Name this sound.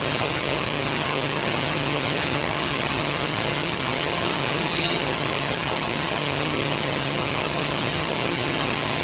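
hiss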